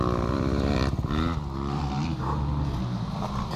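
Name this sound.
dirt bike engine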